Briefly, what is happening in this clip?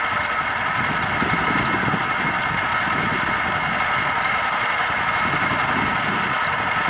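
Two-wheel walking tractor's single-cylinder diesel engine running steadily while its steel cage wheels churn through wet paddy mud, growing gradually louder as it comes closer.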